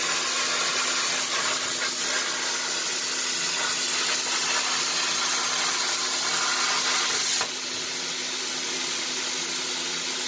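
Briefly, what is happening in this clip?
Everlast PowerPlasma 60 plasma cutter's arc hissing steadily as the CNC machine torch cuts sheet metal, over the steady hum of the table's downdraft blower.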